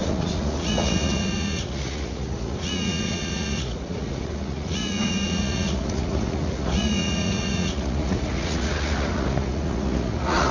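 Smartphone vibrating with an incoming call, a buzz in about one-second pulses with one-second gaps, five times, then it stops.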